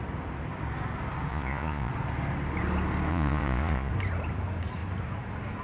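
Steady low engine-like rumble of nearby traffic, with a few short high chirps a few times.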